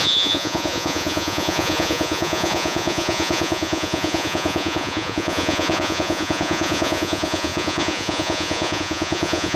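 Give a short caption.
Stationary single-cylinder diesel engine running steadily with a fast even pulse, driving a circular saw that rips a coconut-palm trunk lengthwise.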